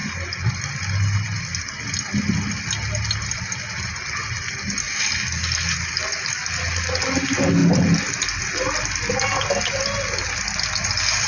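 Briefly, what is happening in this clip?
Beef mince burger patties sizzling in shallow oil in a frying pan over medium heat.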